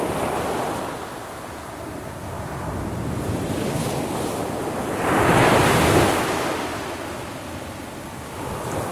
Felixstowe beach waves very close spray stereo
Field recording of waves breaking on Felixstowe Beach in Suffolk, England. Recorded using a stereo microphone and Zoom H4 recorder close to the water to try and capture the spray from the waves. Wind shield was used but a little bit of wind exists on the recording with a HPF used to minimise rumble.
Beach, England, Felixstowe, Field-Recording, nature, north-sea, Ocean, Sea, spray, Stereo, Suffolk, Summer, Water, Waves, wind